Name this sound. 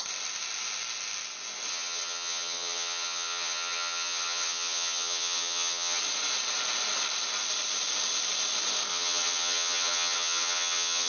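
welding arc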